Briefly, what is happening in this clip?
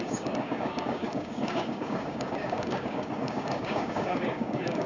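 A train running along the line, heard from inside a carriage: a steady rumble of wheels on rail, broken by frequent small clicks and knocks.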